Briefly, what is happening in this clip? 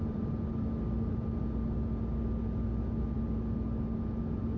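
Jet airliner cabin noise in flight: a steady rush of engine and air noise with a constant low hum and a fainter high whine.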